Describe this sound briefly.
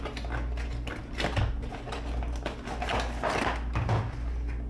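Clear plastic blister packaging being handled and opened to free a plastic model carrier-deck section: irregular crinkling and rustling with sharp clicks and snaps.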